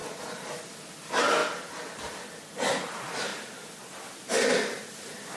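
A man breathing hard and out of breath after a bodyweight exercise: three loud, rough exhalations about a second and a half apart over a quiet room.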